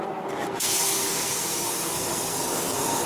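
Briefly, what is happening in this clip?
Air-fed gravity-feed spray gun spraying paint.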